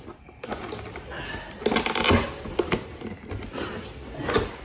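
Cardboard box being handled and its top flaps pulled at by hand: an irregular run of taps, knocks and scrapes, the loudest knock a little past two seconds in.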